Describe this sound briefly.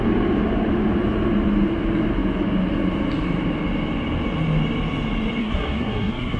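Elizabeth line Class 345 train running into the station behind platform screen doors.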